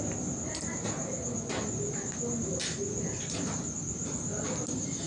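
Night insects trilling steadily at one high pitch, with several faint short clicks scattered through.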